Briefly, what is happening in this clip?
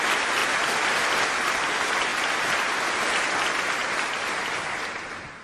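A concert hall audience applauding as the conductor takes the stage.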